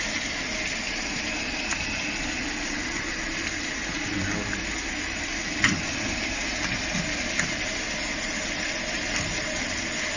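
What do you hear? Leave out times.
Baader 189 cod filleting machine running: a steady mechanical hiss with a faint high whine, broken by a scattering of sharp clicks.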